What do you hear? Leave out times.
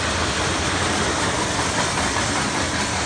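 Norfolk Southern mixed freight train rolling past close by: the steady rumble and rattle of freight cars on the rails.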